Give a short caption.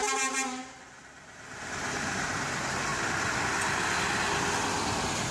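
Truck air horns sounding a chord over the noise of passing trucks' diesel engines: a brief toot.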